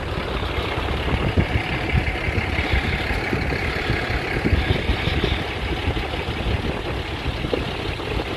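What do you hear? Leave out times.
Wind buffeting the microphone: a steady rushing rumble with uneven gusts.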